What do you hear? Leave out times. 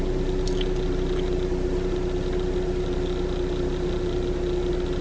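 Steady low hum inside a running car, with one constant tone held throughout.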